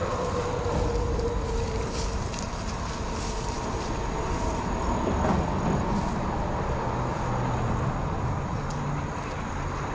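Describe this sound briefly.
Highway traffic passing overhead: a steady, loud rumble of vehicles.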